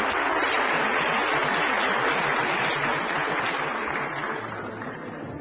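Large theatre audience applauding, the applause fading away over the last couple of seconds.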